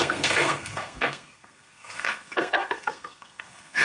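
Handling noise from a plastic paintball pump shotgun being laid down on a cloth-covered table: rustling at first, then, after a short pause, a quick cluster of clicks and knocks a little over two seconds in.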